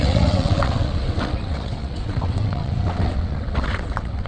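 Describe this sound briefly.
A motor vehicle engine, with the character of a motorcycle, running nearby.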